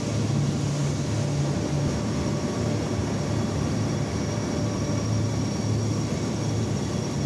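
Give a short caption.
Hot rolling mill running: a loud, steady industrial drone from the roll stands and their drives as red-hot steel bar passes through, with a low hum and a thin high whine.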